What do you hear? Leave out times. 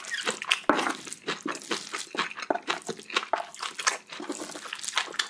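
Close-miked eating.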